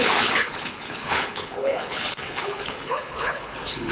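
Plastic carrier bag rustling and crinkling in irregular bursts as a gift is pulled out of it.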